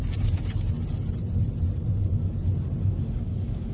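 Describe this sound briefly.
Steady low rumble of a car driving, heard from inside the cabin: road and wind noise.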